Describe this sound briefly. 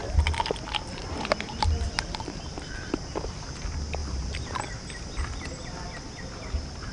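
Short wet clicks and smacks of eating rice and chicken curry by hand off a banana leaf: fingers mixing the food, mouth chewing.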